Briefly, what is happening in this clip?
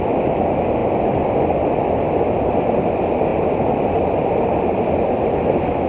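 Fast-flowing river rushing steadily over a low weir and around rocks.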